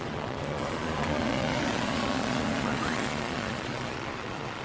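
Loud steady rumble and hiss of street noise, with an engine-like hum in the middle.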